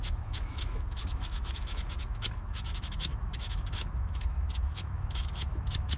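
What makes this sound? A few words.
sandpaper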